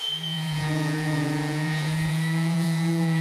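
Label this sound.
router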